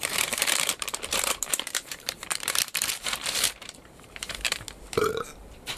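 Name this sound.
packaging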